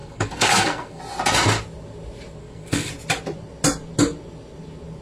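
Kitchen dishes and utensils clattering: a run of sharp knocks, loudest about a half and one and a half seconds in, then a few spaced-out knocks that stop about halfway through.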